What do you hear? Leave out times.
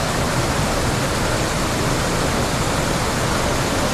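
Floodwater rushing over a weir.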